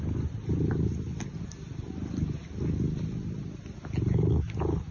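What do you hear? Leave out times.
Domestic cat purring close up, a faint low rumble that swells and dips with each breath.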